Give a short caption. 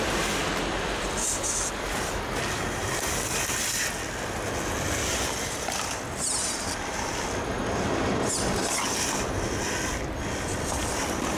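Radio-controlled rock crawler driving over rocks: its motor runs while the tyres and chassis scrape and knock against stone, in many short clicks and scuffs, over a steady hiss.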